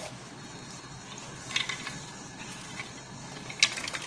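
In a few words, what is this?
popcorn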